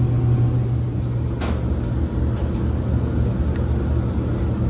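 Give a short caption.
A steady low mechanical hum, with a few sharp knocks and clatters now and then.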